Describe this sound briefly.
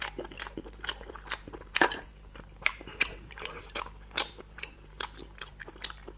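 Close-miked eating of spicy snails: many sharp, wet clicks and smacks as fingers work the snail meat out of its shell and pull it apart.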